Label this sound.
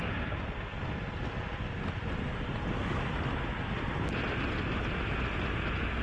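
motorcycle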